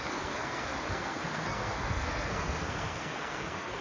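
Small waterfall and stream rushing over rocks, a steady, even rush of water.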